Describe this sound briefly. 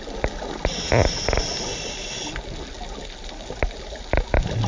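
Scuba diver breathing through a regulator underwater.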